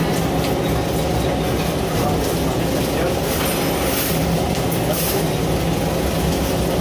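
Electric bowl-type vegetable cutter running steadily, its motor humming as the spinning bowl and blades chop whole tomatoes. A few short washes of hissing noise come through around the middle.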